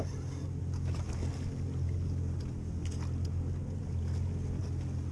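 Boat's outboard motor idling with a steady low hum, with wind and water noise and a few faint clicks and knocks.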